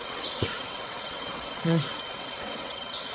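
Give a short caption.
Steady high-pitched drone of a forest insect chorus, unbroken throughout.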